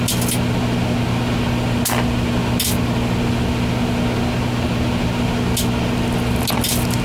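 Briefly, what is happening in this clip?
Microwave oven: four short keypad beeps.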